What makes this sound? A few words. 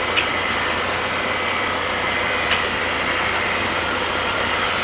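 ambience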